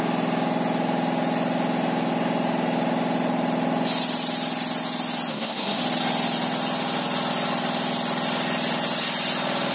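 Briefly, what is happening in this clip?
Single-cylinder 'dompeng' diesel engine running at a steady pitch, driving a homemade table circular saw.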